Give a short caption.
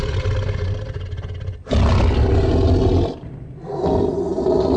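Tiger roaring: four long, deep roars in a row.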